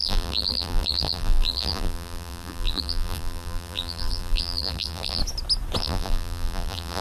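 Baby chicken peeping: short high-pitched peeps, often in quick runs of two or three, over a low steady hum.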